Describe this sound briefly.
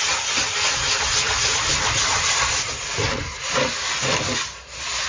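Fine-grit sanding sponge rubbed back and forth over a Creality glass 3D-printer bed, roughening the glass.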